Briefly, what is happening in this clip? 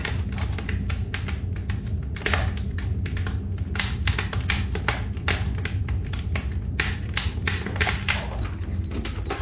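Wood fire crackling and popping in a wood stove.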